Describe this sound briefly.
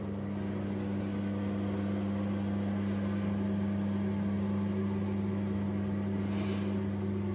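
A steady low hum, as of a small motor or fan running, with a few faint brief rustles over it.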